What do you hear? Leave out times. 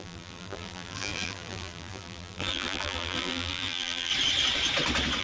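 A drill boring into a wooden floor.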